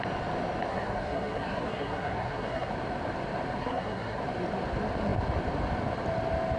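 Steady outdoor background noise, a low even rush, broken by a few faint clicks and short faint tones.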